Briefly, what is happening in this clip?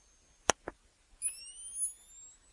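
Off-camera photographic flash.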